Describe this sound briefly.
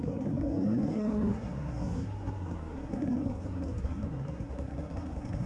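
Beta two-stroke enduro motorcycle engine being ridden hard, revving up and down again and again as the throttle is worked.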